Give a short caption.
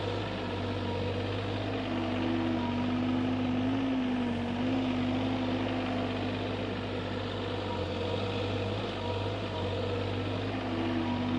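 Bobcat E35 mini excavator's diesel engine running steadily at working speed.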